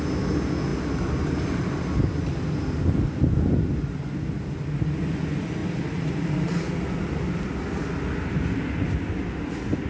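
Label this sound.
traffic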